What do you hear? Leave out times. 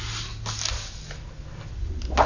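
Pages of a large hardcover Louis Vuitton book being turned and pressed flat by hand: several paper swishes with soft low bumps of the book on the table.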